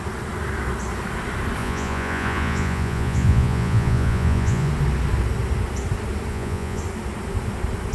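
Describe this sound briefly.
A swarm of honey bees buzzing steadily as it walks into a hive box.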